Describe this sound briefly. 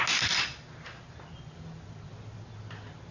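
A pencil clattering onto a hardwood floor.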